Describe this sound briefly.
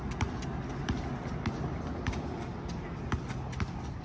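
A basketball dribbled on an asphalt court.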